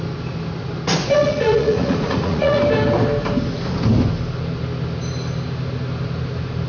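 Meitetsu 6000 series train standing at a station platform, its steady low hum filling the background. A two-note falling chime sounds about half a second in and again a second and a half later, and a single thump comes about three and a half seconds in.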